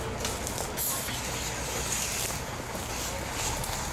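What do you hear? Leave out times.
Fire engine's engine running steadily at pump speed to drive its water pump, with the hiss of water spraying from a hose nozzle.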